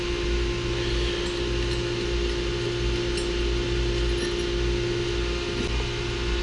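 A few faint metallic clinks from a wrench and nuts as the cover nuts of an armored sight-glass gauge are taken off, over a steady background hum.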